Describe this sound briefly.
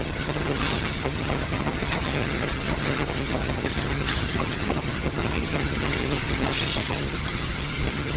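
Freight ore train hauled by Alco RS-2 diesel locomotives rolling steadily, its wheels clicking over the rail joints.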